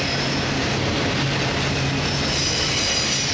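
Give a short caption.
Double-stack intermodal well cars of a CSX freight train rolling past close by: a steady rumble and rattle of steel wheels on rail, with high-pitched wheel squeal coming and going. The loudness dips briefly a few times as the cars go by.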